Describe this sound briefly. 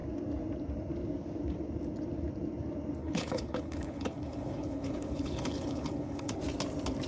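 A small boat engine runs with a steady low hum. Scattered sharp clicks and knocks sound over it.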